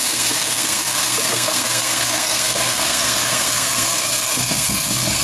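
Steady sizzling hiss of blended chile sauce hitting fried fideo noodles in a hot pot as it is poured in through a plastic strainer.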